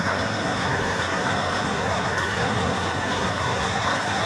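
Caterpillar D9L crawler bulldozer's diesel engine idling, running steadily and evenly.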